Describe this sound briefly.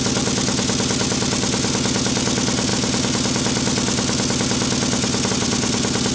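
Stuart model beam engine running fast on compressed air: a steady hiss of exhausting air over a rapid beat from the piston, valve gear and beam linkage.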